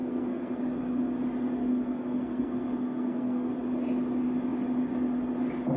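Steady low hum of room noise, with a faint sip from a glass about three and a half seconds in. Near the end a drinking glass is set down on the tabletop with a short knock.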